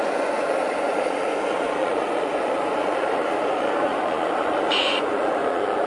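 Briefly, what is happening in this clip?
G-scale model freight train rolling past on garden-railroad track: a steady run of wheels on rails as the cars go by.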